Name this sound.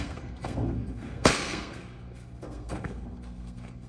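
vending machine door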